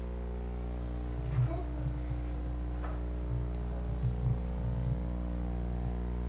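Steady electrical hum with a thin high whine over it, the background of an old VHS camcorder recording. A few soft low thumps come in from about one and a half seconds in.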